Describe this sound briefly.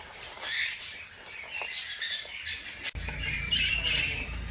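Newborn hamster pups squeaking: a steady stream of high, thin chirps, several of them sliding downward in pitch.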